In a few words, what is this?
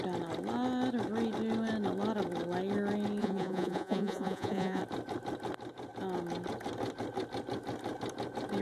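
embroidery machine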